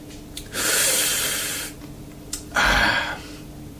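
A man breathing loudly twice while tasting beer: a long breath lasting about a second, then a shorter, sharper one near the end.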